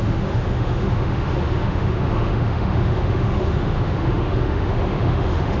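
Steady low rumble of road and tyre noise inside a moving car's cabin on a wet freeway.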